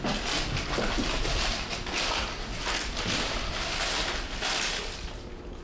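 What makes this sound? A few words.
rustling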